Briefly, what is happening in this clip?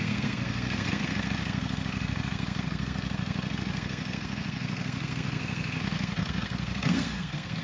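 Brand-new 2023 Ducati Panigale V4 R's 998 cc V4 engine idling just after its first start.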